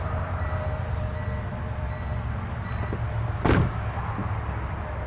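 Freightliner M2 truck's front passenger door shut with one sharp slam about two-thirds of the way in, then a lighter click near the end, over a steady low rumble.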